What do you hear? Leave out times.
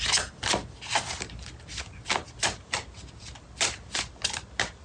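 Deck of tarot cards being overhand-shuffled by hand: a quick, irregular run of short card slaps and clicks, easing off briefly a couple of times.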